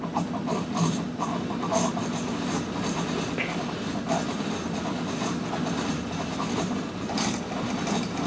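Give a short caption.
Motor-driven bicycle wheels spinning in opposite directions: a steady mechanical whirring and rattling.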